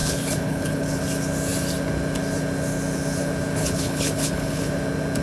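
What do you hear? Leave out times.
Hands rubbing over bare forearms, skin on skin, in soft irregular strokes that come and go, over a steady electrical hum.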